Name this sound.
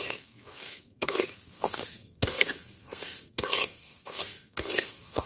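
stirring rice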